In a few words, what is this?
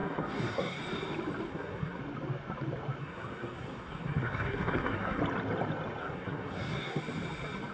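scuba regulator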